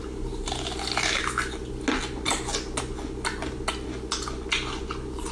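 Crisp crunching bites and chewing of a large piece of raw ginger root, heard as irregular sharp crackles several times a second. A steady low hum runs underneath.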